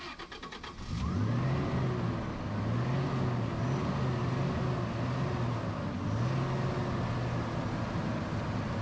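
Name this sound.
car engine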